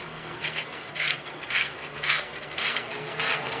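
Snap-off utility knife blade cutting through paper in short scratchy strokes, about two a second, as fine slits are cut out one by one.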